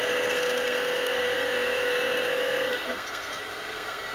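Electric motor of a radio-controlled model Hitachi 870 excavator whining at a steady pitch, cutting off about two and a half seconds in.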